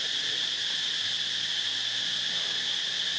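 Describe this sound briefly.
Steady, high-pitched insect chorus droning without a break, with faint short sounds scattered beneath it.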